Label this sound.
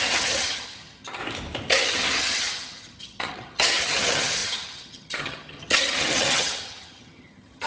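impact wrench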